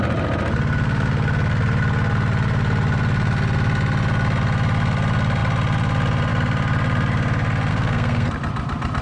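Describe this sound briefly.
Two-wheel walking tractor's single-cylinder diesel engine running steadily under load while hauling a trailer of rice sacks through mud, with the rapid even beat of its firing strokes. The engine note changes abruptly a few times.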